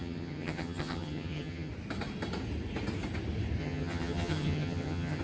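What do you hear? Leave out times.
Freight train cars rolling steadily past: a loud, continuous rumble with the clickety-clack of steel wheels over rail joints. The cars are tank cars, open-top gondolas and autoracks of a mixed manifest train.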